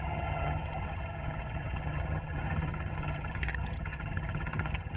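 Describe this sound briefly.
Suzuki DR200's single-cylinder four-stroke engine pulling along a dirt trail, its revs rising and falling as the rider throttles on and off. Under it there is a heavy low rumble and scattered sharp knocks from the bike bouncing over the ground.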